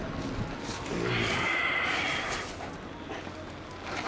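Dromedary camel giving a rasping groan about a second in, lasting about a second and a half, as it is being led down to kneel.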